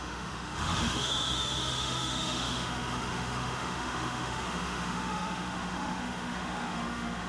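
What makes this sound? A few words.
sweeper engine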